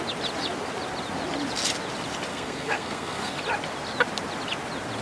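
Small birds chirping and a hen clucking, over a steady background hiss, with a few light clicks, one sharper about three and a half seconds in.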